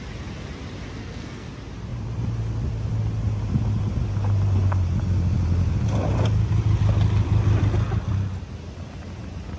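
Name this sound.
river, motorcycle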